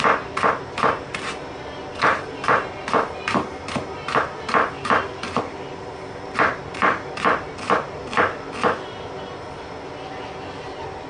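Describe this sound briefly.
Chef's knife dicing a green bell pepper on a wooden cutting board.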